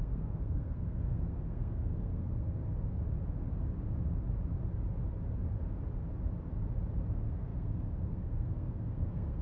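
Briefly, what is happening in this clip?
Steady low rumble of tyre roar and engine noise inside a car cabin while cruising at motorway speed.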